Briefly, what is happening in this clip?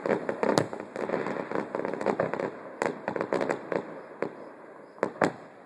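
Distant aerial fireworks display.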